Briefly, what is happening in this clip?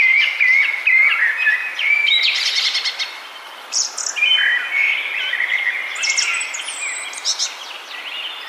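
Birds chirping and singing in the background: bursts of short high chirps and quick trills, with a few brief lulls.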